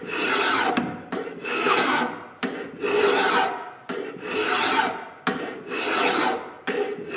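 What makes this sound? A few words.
metal file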